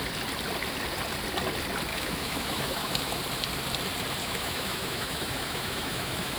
種瓜坑溪, 埔里鎮桃米里, Taiwan - Walk along the stream
Walk along the stream